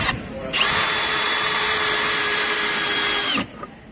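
Milwaukee M18 Fuel Gen 3 cordless hammer drill driving a long screw into a wood block. The motor runs at one steady speed with a constant whine for about three seconds, then stops suddenly as the screw seats.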